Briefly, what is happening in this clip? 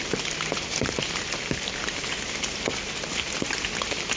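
Steady rain with many irregular sharp taps of individual drops striking a hard surface, some taps much louder than the rest.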